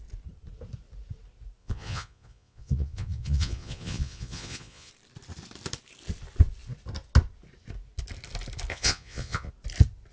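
Plastic shrink wrap being torn off a trading-card hobby box and crinkled, in irregular bursts, with knocks as the cardboard box is opened and its foil packs are handled.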